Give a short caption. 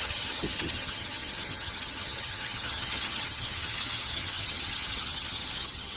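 Ground beef and diced vegetables sizzling steadily in a frying pan, stirred with a silicone spatula.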